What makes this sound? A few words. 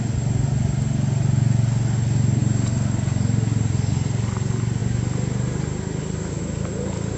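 engine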